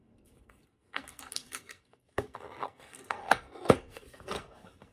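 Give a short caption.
Cardboard shipping box being handled and opened by hand.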